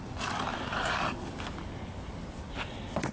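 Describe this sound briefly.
Gritty scraping of a steel spade and stone slabs against soil and stone, in several short bursts.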